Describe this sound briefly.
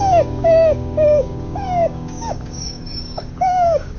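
Puppy whimpering in pain.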